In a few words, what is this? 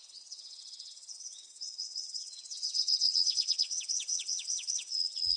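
birds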